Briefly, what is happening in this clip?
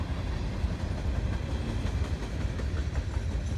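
Freight cars of a long train rolling past, their steel wheels on the rails making a steady, loud noise.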